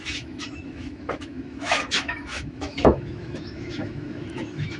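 Bedding being handled on a charpai (woven rope cot): scattered rustles and light knocks, the strongest about three seconds in, over a faint steady low hum.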